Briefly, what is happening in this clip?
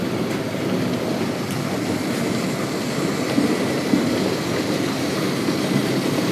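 HO scale Märklin model freight train, hauled by a diesel locomotive, running on the layout's track. Its motor and wheels make a steady rumble that grows louder as it approaches.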